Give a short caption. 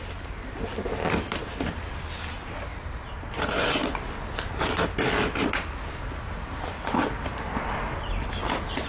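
Packaging being handled: rustling with many scattered sharp clicks and knocks.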